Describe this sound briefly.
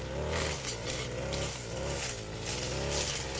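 Backpack brush cutter engine running under load while cutting grass and brush, its speed rising and falling repeatedly, with many sharp ticks of debris striking the cutter. The engine has the rough "snoring" (ngorok) note that the owner is asking about, without knowing its cause.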